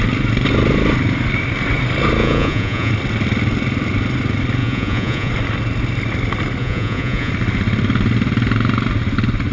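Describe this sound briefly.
Quad bike engine running as it is ridden, its note rising and falling several times with the throttle.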